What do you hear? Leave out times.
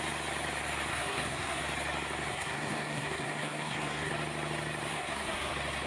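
Band sawmill machinery running with a steady mechanical hum.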